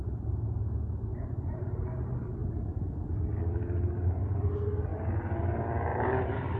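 A distant diesel locomotive horn, the Nathan K5HL on the lead unit, sounding faintly and growing louder in the second half over a steady low rumble of the approaching freight train.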